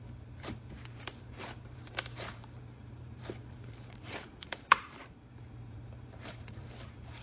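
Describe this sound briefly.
Brown glue slime mixed with soft clay being stretched, folded and pressed by hand, giving irregular sticky clicks, pops and tearing sounds.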